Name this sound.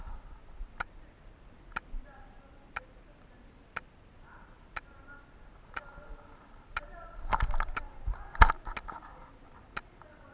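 ticking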